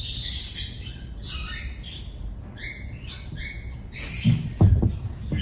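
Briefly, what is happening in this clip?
Two kittens play-fighting on a tiled floor: quick irregular scuffling and scratching of paws and claws on tile.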